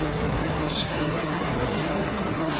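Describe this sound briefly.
Steady rushing road and wind noise on a bike-mounted action camera, with a low steady hum underneath.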